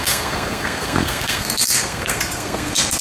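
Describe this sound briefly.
Plastic crackling and clicking in short, irregular bursts as a marinade bottle is opened by hand: the seal around the cap picked and torn off and the cap twisted.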